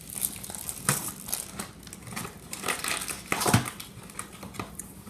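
Foil cookie pack being handled and crinkled, with irregular crackles and a few louder crinkles.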